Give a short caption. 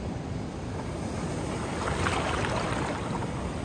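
Gentle ocean surf: small waves rolling in and washing over wet sand. The wash swells louder in slow surges.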